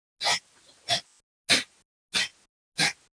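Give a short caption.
Kapalabhati breathing.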